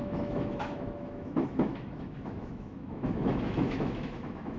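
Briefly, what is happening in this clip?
Running noise of a JR East E127 series electric train, heard inside the car low by the door: wheels knocking irregularly over rail joints and points under a steady rumble.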